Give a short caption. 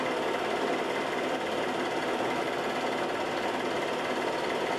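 Home-movie film projector running steadily: an even, unbroken mechanical whir of its motor and film transport.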